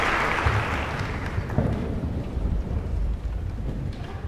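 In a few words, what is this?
applause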